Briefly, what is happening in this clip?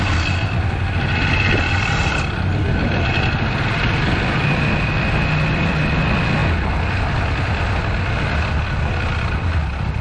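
Street traffic noise with a steady low rumble of vehicle engines. Higher tones rise above it a few times.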